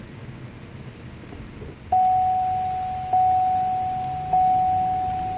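Chevrolet Corvette C6's in-car warning chime sounding after the ignition is switched to accessory mode. A single mid-pitched chime tone starts about two seconds in and repeats every 1.2 seconds or so, each strike fading slowly before the next.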